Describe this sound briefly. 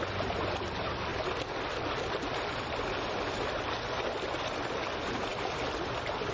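Steady rushing noise of wind and water lapping near the microphone at the waterline, even in level throughout.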